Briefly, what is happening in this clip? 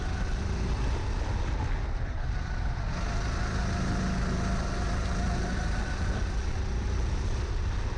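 Sodikart RX7 rental kart's 270 cc four-stroke engine running hard through a lap, its pitch rising and falling with the throttle through the corners, over a heavy low rumble.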